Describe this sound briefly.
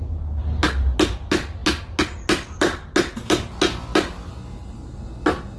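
Rubber mallet pounding a privacy-screen panel's stake into the ground. Three separate blows come first.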